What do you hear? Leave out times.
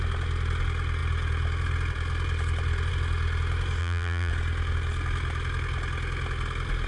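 BMW F800GS motorcycle's parallel-twin engine running steadily as the bike is ridden off-road.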